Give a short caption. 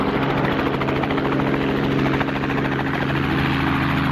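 Light helicopter lifting off.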